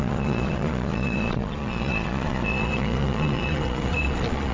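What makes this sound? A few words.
forklift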